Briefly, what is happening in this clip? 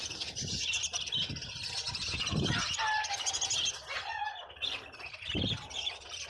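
A flock of budgerigars chattering continuously, many birds at once.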